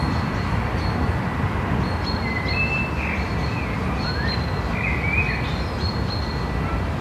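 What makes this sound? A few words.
bird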